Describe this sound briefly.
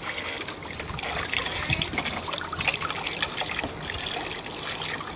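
Water running from an outdoor tap over raw rabbit meat being rinsed by hand, trickling and splashing into a pot of water below, with small irregular splashes as the pieces are turned.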